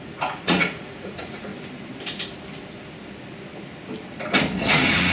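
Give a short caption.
A few scattered sharp clicks and light knocks.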